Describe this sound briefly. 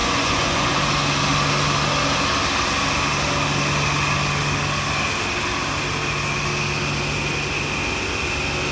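Poultry slat washer running.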